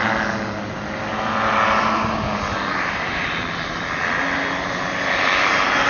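Motor and propeller of a 1:5 scale Piper J-3 Cub radio-controlled model plane droning overhead. It swells and fades as the plane passes back and forth.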